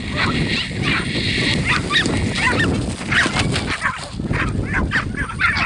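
Dogs yelping and barking excitedly at a lure race, quick high-pitched yelps several times a second: hounds straining to chase the lure. A low rumble runs underneath.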